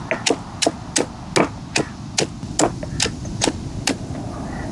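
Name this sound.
mortar and pestle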